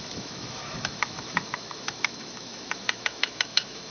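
Metal spoon clinking and scraping against a speckled enamelware bowl while stirring a thick marinade: a string of small, irregular clicks that come faster near the end.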